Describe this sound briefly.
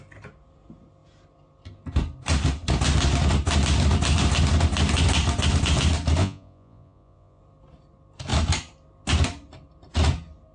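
Olivetti Lettera 32 manual portable typewriter being typed on.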